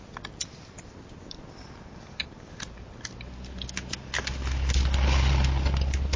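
Small crackling clicks as a Kinder Surprise egg's plastic capsule and wrapping are handled and opened. A louder rustle with a low rumble comes about four to six seconds in.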